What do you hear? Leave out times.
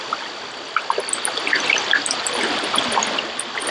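River water trickling and gurgling faintly, with scattered small plops and drips.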